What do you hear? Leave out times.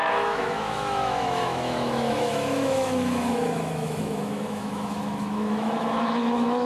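1965 Ford Shelby GT350's 289 V8 at racing speed, its pitch climbing again and again under acceleration and dropping back on gear changes and braking.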